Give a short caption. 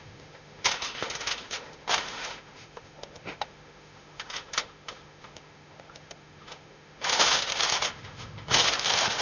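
Aluminium foil crinkling as a whole raw chicken is wrapped in it and folded by hand.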